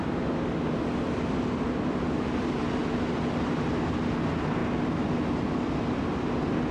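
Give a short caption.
Boeing 757 jet airliner rolling out on the runway just after touchdown: its two jet engines give a loud, steady rumble with a hum running through it as it slows down.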